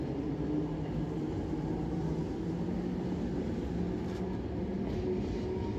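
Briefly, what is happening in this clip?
Alexandria Raml tram running on street track: electric motor whine gliding up and down in pitch over the rumble and clatter of steel wheels on the rails.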